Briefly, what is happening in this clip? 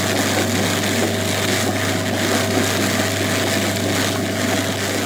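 Drum carder running with a steady hum, its toothed drums spinning as wool fibre is fed in and carded.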